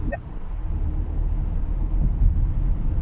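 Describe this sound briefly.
Steady low rumble of a VW Polo's engine and tyres heard inside the cabin while driving.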